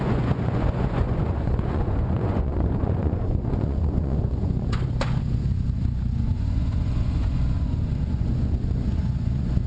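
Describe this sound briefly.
Motorcycle riding on a road, heard from the bike itself.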